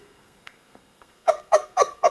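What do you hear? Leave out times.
A person laughing.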